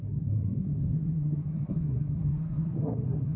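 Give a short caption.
Subaru Impreza WRX STi's turbocharged flat-four boxer engine heard at the tailpipe, idling steadily.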